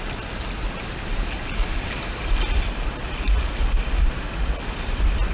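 Water of a small, shallow river running over stones: a steady rush, broken by irregular low bumps, with a single sharp click a little past halfway.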